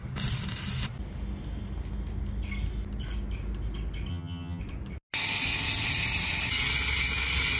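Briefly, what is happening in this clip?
Stick welding arc crackling in short broken runs on the steel shaft of a bulldozer final drive. After a sudden cut, a handheld angle grinder runs steadily against the steel shaft, grinding down the weld.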